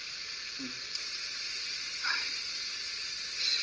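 Steady hiss of background noise, with a faint short vocal sound about a second in.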